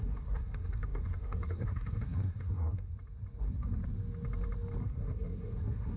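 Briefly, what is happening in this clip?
Wind rumbling on the microphone of a catamaran under sail, with water rushing past the hulls.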